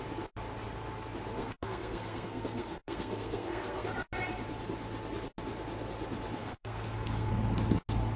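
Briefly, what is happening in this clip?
A drawing tool rubbing and scratching across paper as a picture is coloured in, faint, over a thin steady hum.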